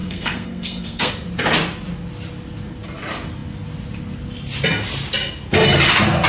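Hard objects being shifted and knocked about in a small room: several separate knocks and scraping clatters, the longest and loudest near the end.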